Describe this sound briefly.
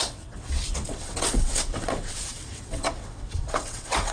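Plastic wrap and foil crinkling and tearing as a sealed trading-card hobby box is unwrapped and opened and a foil card pack is ripped open, in a run of short, sharp rips.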